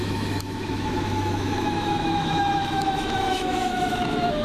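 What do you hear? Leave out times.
DB Class 425 electric multiple unit pulling into the platform and braking.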